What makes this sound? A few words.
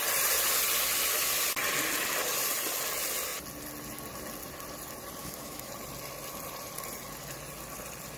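cooking pot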